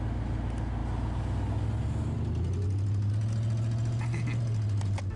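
Vehicle engine drone and road noise inside the cab while driving, the engine note rising a little and holding about two and a half seconds in. A few light clicks near the end.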